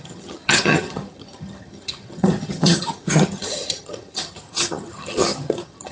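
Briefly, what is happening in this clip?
Close-miked eating with the hands: a dozen or so short wet lip smacks and finger-sucking sounds at irregular intervals, with soft squishes of rice and curry gravy being mixed by hand on a plate.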